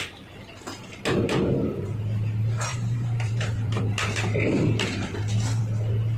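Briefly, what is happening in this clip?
Hammer blows on a chisel against a brick wall, cutting a groove for electrical conduit.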